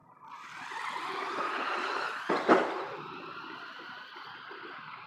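Remote-control RZR XP side-by-side driving past on pavement, its motor whine and tyre noise rising and then fading away, with one sharp thump about two seconds in.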